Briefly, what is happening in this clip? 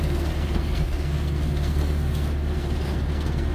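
Yanmar YH7140 combine harvester running steadily while harvesting rice, heard from inside the cab: a loud, even drone of engine and threshing machinery with a deep hum and a few scattered clicks.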